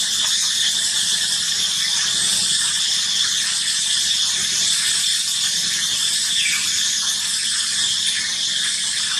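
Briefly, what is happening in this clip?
Steady high-pitched outdoor insect chorus, a continuous shrill drone with a gently pulsing upper layer.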